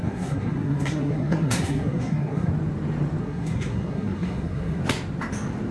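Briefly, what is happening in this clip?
Sharp clicks of golf balls being struck with clubs on a driving range.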